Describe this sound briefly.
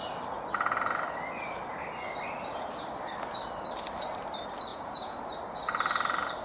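Woodland songbirds singing phrases of quick, high repeated notes, over a steady background hiss.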